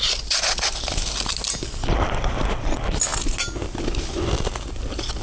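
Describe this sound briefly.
Crushed ice being bitten and chewed close to the mouth, a run of sharp crackly crunches.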